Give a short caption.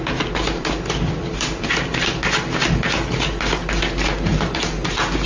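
Tarot cards being shuffled and handled.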